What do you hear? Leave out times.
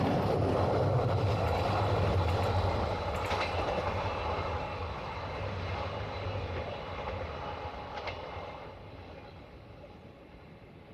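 Siemens Desiro VT642 diesel multiple unit sounding its horn in a quick series of short toots and a few longer blasts.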